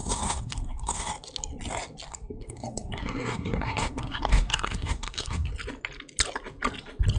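A crisp lettuce leaf chewed close to the microphone: a steady run of wet, crunchy bites and chews.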